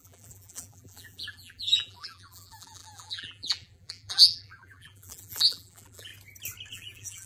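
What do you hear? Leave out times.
Budgerigar giving short chirps at irregular intervals, mixed with sharp taps and clicks as it pecks and pushes a wooden toy stand with a wheel of plastic balls.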